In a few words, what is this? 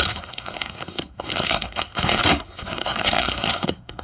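plastic bag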